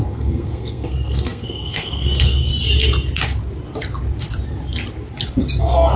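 A person chewing and slurping soft hakka noodles close to the microphone, with light clicks and scrapes of a plastic spoon against a ceramic plate.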